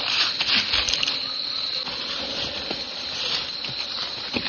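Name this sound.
insects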